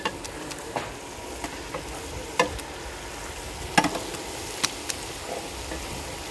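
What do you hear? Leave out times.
A metal skimmer clinking and scraping against an enamel bowl and a cooking cauldron as chicken pieces are moved back into the pot, with sharp irregular clicks over a steady sizzle from the food cooking.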